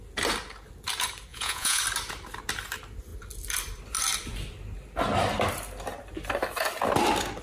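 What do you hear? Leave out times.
Hard plastic toy containers handled on a table: irregular clicks, knocks and short scrapes as they are picked up, turned and set down.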